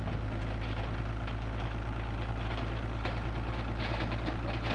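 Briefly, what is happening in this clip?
Six-wheel dump truck's diesel engine running steadily while its hydraulic hoist tips the loaded bed, with rocks and soil sliding and clattering out over the tailgate.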